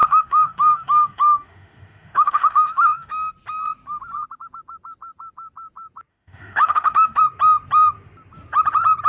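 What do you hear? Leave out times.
Female zebra dove (perkutut) singing: runs of rapid staccato cooing notes.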